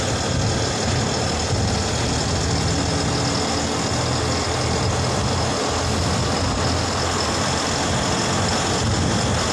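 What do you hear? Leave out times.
Engine of a heavy road vehicle running on the move, with tyre and road rumble, heard from inside its cab.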